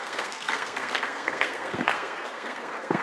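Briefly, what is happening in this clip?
Audience applauding, many hands clapping together; it starts up suddenly right after the talk's closing thanks.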